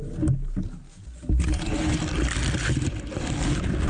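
Footsteps thudding on the forest floor, then from about a second and a half in a loud, continuous rustling of conifer branches brushing against the carrier and the log as he pushes through them.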